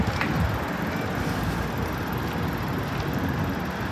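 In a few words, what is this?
ambient noise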